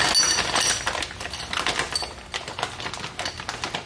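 Small metal flange bolts clicking and rattling against each other in a clear plastic hardware bag as hands rummage through it, with the bag crinkling. The clicking is busiest in the first second, then thins to scattered, quieter clicks.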